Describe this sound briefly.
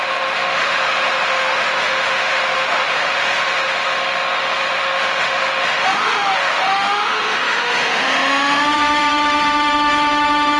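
Electric motor and propeller of a radio-controlled model aircraft whining, heard on board over a rush of wind.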